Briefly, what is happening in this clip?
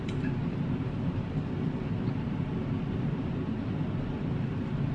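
Electric pedestal fan running with a steady whir, with a few faint clicks from eating spaghetti with a fork.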